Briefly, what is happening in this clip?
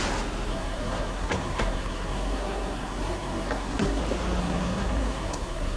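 Nissan Murano Z51's V6 engine idling while the CVT is run through reverse, neutral and drive to circulate fresh transmission fluid.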